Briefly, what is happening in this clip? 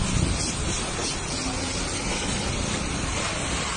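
High-pressure water jet spraying onto a motorcycle's bodywork, rear wheel and the ground: a steady, loud hiss of spray with water splashing.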